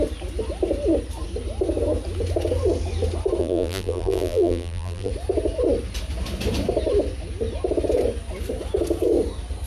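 Punnu-wale domestic pigeons cooing: a run of low, warbling coos, about one a second, some overlapping.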